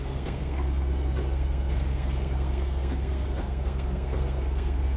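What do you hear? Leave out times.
Narrow gauge passenger train running, heard from a carriage window.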